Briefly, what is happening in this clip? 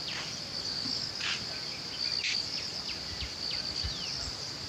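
Steady high-pitched trilling of insects.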